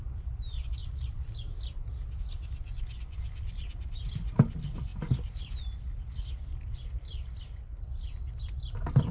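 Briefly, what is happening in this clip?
Many small birds chirping and calling in quick, scattered notes over a steady low rumble. There are a few short knocks.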